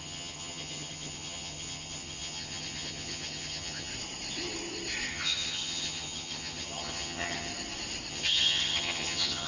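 Night insect chorus: crickets chirring steadily in several high-pitched bands. A few brief louder sounds come through about five and a half and eight and a half seconds in.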